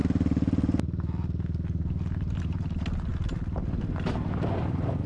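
Yamaha Raptor 660 quad's engine idling for about a second, then a two-stroke KTM dirtbike rolling downhill on gravel in a run-start attempt: a rough rumble of tyres and chassis with scattered clicks and knocks, the engine not running.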